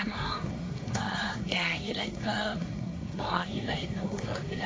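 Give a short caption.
Steady low rumble of a jet airliner's cabin in flight, with people's voices talking over it.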